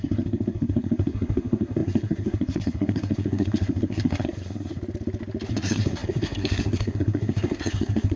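125 cc pit bike single-cylinder engine idling steadily with an even, rapid putter of firing pulses, dipping a little in level about halfway through.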